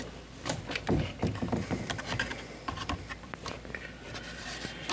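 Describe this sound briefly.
Light handling noises.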